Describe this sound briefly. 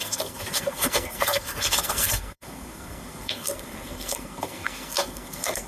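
Slime being squeezed and kneaded by hand, with faint scattered sticky clicks and pops.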